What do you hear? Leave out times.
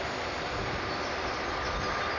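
Airbus Voyager KC3 tanker's Rolls-Royce Trent 700 turbofans running steadily at taxi power: an even jet rush with a thin steady whistle over it.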